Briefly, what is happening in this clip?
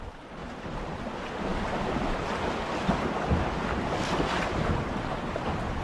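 Wind buffeting the microphone over water rushing along the hull of a small junk-rigged sailboat in a freshening breeze.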